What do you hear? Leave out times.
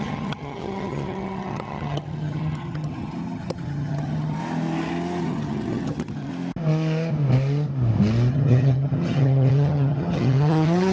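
Off-road trial 4x4 engines revving hard while climbing a muddy slope.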